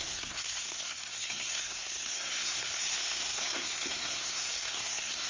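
Bacon-wrapped jalapeño poppers sizzling steadily on a Blackstone flat-top griddle, with a couple of faint clicks.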